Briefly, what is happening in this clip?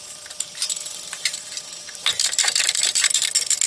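Sharp metallic clicks as a wheel is fitted to a Porsche 356's hub.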